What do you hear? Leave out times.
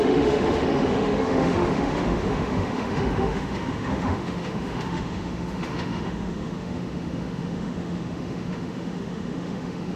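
Electric metro trains at a platform.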